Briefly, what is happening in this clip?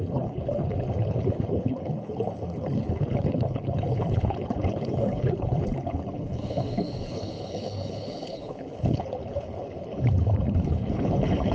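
Scuba regulator breathing underwater.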